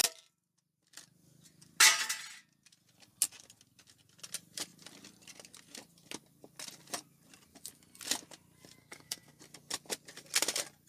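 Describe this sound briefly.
A computer DVD-ROM drive being taken apart with a screwdriver: its metal and plastic parts click, knock and clatter.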